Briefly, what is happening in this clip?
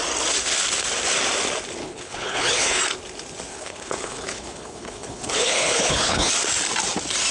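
Cordless drill boring into a tree trunk, the motor's pitch shifting as the bit bites into the wood.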